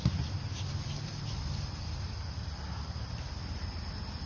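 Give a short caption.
Steady high insect trilling, over a continuous low rumble.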